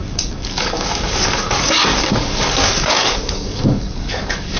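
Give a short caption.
An album's packaging being unwrapped by hand.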